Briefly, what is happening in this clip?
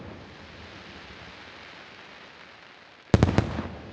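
Aerial firework shells bursting.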